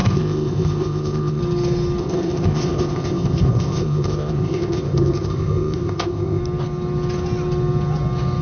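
Airbus A320 cabin heard from a seat over the wing: the IAE V2500 turbofan engines run at steady low power with a deep rumble and an even, unchanging whine while the aircraft taxis, thrust not yet advanced for take-off.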